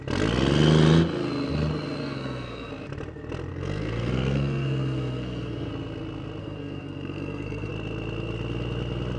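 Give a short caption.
Tractor engine running under load, its pitch slowly swelling and easing.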